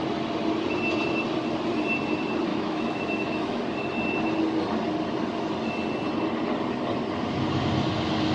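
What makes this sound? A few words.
reversing alarm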